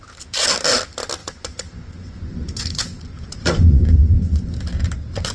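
Clear Scotch tape ripped off the roll about half a second in, followed by clicks and scrapes of handling, then a loud low rumble from about three and a half seconds in as the tape is handled and pressed down.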